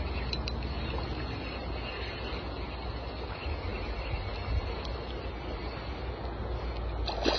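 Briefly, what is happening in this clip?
Wind rumbling on the microphone.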